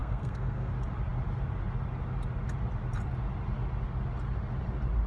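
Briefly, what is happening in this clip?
Steady low rumble of a car's engine and road noise heard from inside the cabin in slow traffic.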